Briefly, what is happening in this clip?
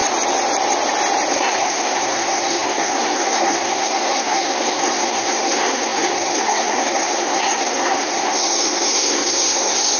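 Facial tissue production line machinery running: a steady mechanical hum under a fast, even clatter and a high hiss.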